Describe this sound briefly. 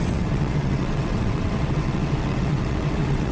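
Utility bucket trucks' engines idling steadily, a constant low drone.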